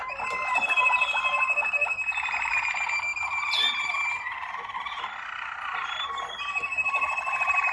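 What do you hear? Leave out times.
Waterslager (Malinois) canaries singing.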